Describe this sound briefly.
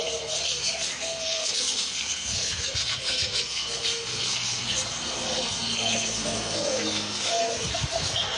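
Caged zebra dove (Java dove) cooing: repeated phrases of rapid staccato coos, some opening with a higher note, the voice of a contest bird praised for its full mid-pitched tone. Other small birds chirp busily at a higher pitch.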